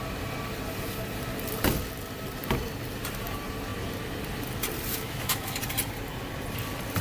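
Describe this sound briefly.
Reverse vending machine printing a bottle-deposit receipt, with several sharp clicks and knocks over a steady shop-floor hum.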